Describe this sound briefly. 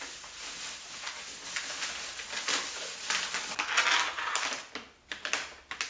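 A cardboard box being opened and unpacked by hand.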